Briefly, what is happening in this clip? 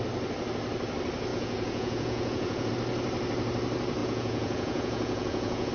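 An engine idling steadily.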